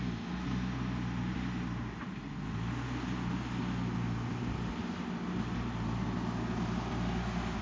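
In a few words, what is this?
backhoe loader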